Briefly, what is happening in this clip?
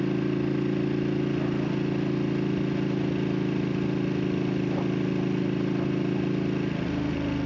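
Ducati Panigale V2's 955 cc Superquadro V-twin running at a steady pitch through an Akrapovic exhaust.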